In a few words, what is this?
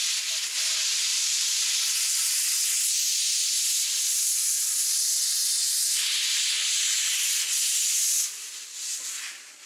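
steam locomotive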